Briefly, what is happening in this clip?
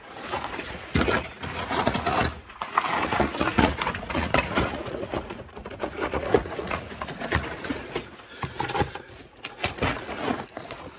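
Irregular footsteps crunching and scraping on loose rock and gravel, with knocks and rustling of handling, in runs broken by short pauses.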